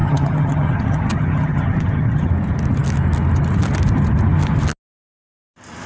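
Road and engine noise inside a moving car, a steady low rumble with scattered light clicks. It cuts off suddenly about four and a half seconds in, and after a short gap a much quieter outdoor background follows.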